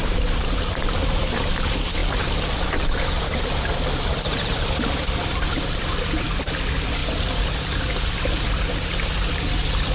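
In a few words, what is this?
footsteps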